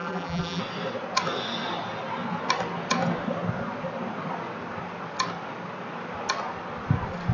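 Computer mouse clicking: about five sharp single clicks spaced irregularly, over a steady faint hiss.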